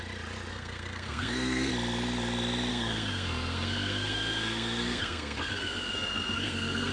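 Triumph Street Triple 675's three-cylinder engine pulling away on the move. The revs rise about a second in, ease off, then climb again, drop briefly near five seconds and settle into a steady run. A high whistle rises and falls with the revs, the whistle typical of the three-cylinder.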